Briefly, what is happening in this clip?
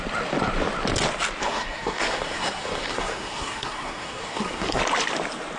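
Shallow creek running steadily, with scattered splashes and sloshes as a brook trout is brought into a hand landing net and handled in the water.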